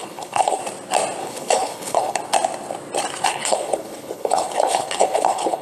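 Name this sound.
tapping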